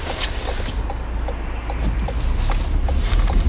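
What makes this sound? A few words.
car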